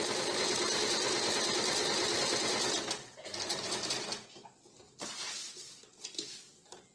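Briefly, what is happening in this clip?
Electric domestic sewing machine stitching cotton fabric in steady runs.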